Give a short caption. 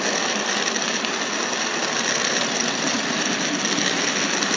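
Model train running on the layout's track: a steady electric-motor whine over wheel rumble.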